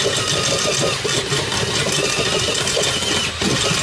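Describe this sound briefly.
Cordless drill running at speed, its bit boring into the steel of a railroad spike held in a vise, widening the centre hole into a finger ring.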